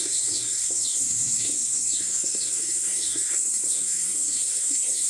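A small bird chirping in short, falling notes, two or three a second, over a steady high-pitched insect drone.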